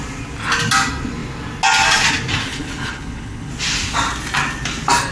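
Light clinks and knocks of a utensil against a steel plate and a glass bowl on the kitchen counter, a handful of short strikes with the sharpest about two seconds in.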